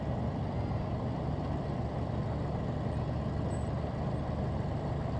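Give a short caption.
FV432 armoured personnel carrier's diesel engine idling steadily, heard close from the hull roof.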